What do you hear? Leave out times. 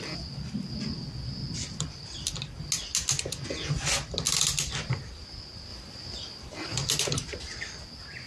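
Scattered metallic clicks and clinks of a spanner and torque wrench working the nut on an alternator's freewheel clutch pulley as it is tightened.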